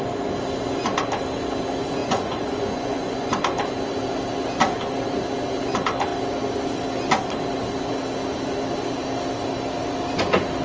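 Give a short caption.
Star SR-20 CNC Swiss-type lathe under power.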